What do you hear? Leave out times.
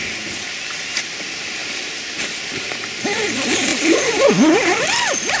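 Rain pattering on a nylon tent flysheet, with the tent's door zip pulled and the fabric rustling and creaking, in two spells.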